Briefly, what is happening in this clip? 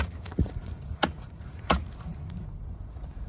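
Thin shore ice cracking, with about six sharp cracks at irregular spacing and smaller ones among them, over a steady low rumble.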